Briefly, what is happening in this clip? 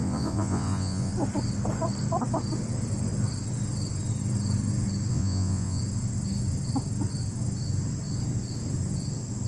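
Hens clucking low and softly.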